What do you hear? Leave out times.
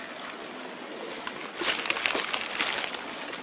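A steady, high insect drone in the background.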